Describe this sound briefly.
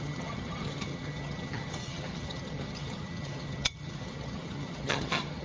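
Steady background noise with a faint high whine, broken by several sharp knocks.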